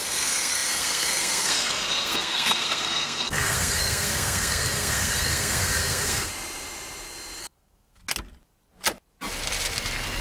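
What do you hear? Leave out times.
Dyson cordless stick vacuum running with a steady high whine. It is heard in a string of short clips that cut off abruptly, with brief silences between them.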